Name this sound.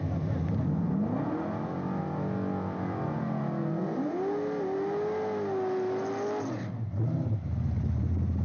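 car engine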